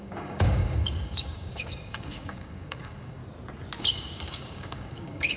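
Table tennis rally: a low thump as the serve goes about half a second in, then sparse light clicks of the ball on bats and table, with several short high squeaks of shoes on the court floor.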